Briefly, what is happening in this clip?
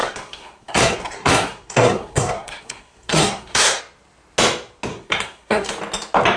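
Cordless drill/driver driving pan-head screws to join kitchen base cabinets side to side.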